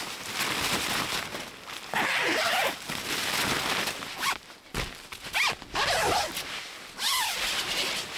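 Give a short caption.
Tent door zipper being pulled in a series of long rasping strokes.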